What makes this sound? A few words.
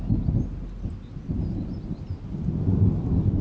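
thunder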